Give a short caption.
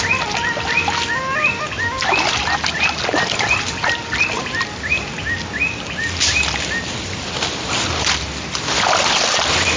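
Water splashing and sloshing as bunches of freshly uprooted water spinach (kangkung) are swished and shaken in shallow creek water to wash the mud off the roots.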